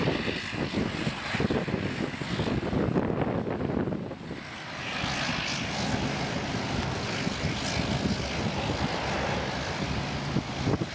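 Twin-engine jet airliner's engines during its landing and rollout on the runway, a steady loud rumble that turns brighter and hissier about halfway through. Gusty wind buffets the microphone.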